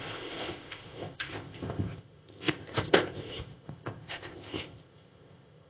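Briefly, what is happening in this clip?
Someone rummaging through art supplies in search of a tube of paint.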